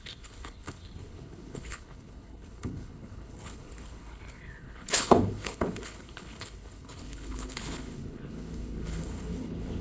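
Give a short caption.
Clear plastic shrink-wrap being torn and peeled off a pack of paper booklets: irregular crinkles and sharp snaps.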